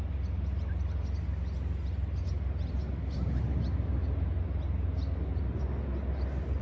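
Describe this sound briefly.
Outdoor background rumble, steady and low.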